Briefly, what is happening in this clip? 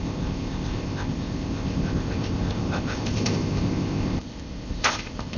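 Pen scratching across grid notebook paper as someone writes, over a steady low hum. The writing grows louder.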